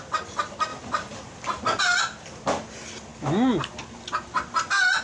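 Chickens clucking in a quick repeated patter, with two louder calls, one about two seconds in and one near the end. A brief low rising-and-falling sound comes midway.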